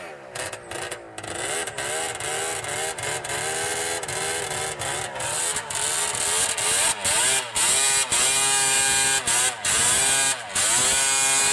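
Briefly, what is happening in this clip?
A 600 two-stroke snowmobile engine running hard and unevenly, its pitch rising and falling as it revs, with many brief drop-outs while the sled pours smoke.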